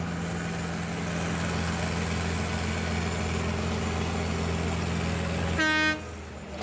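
Hanomag Brillant 600 tractor's diesel engine running steadily under heavy load as it drags a pulling sledge through mud. About five and a half seconds in, a short, loud horn blast sounds, and right after it the engine noise drops off.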